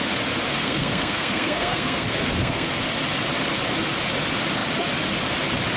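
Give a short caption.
Waterfall pouring from a rock ledge into the water below: a loud, steady rush of water with a strong hiss.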